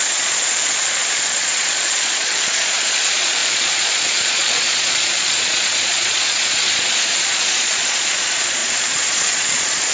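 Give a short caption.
Water jet spraying onto ore tumbling in a rotating trommel screen during wet screening.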